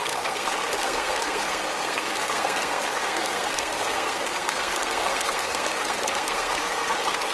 Saint-Marc-sur-Seine, France - Seine river
Seine river was a stream, now it's a proud small river, cheerful in the pasture. We followed all the Seine river (777,6 km), we stoped to walk here and began to swim exactly in this place, this small village of the endearing Burgundy area.
30 July 2017, 17:30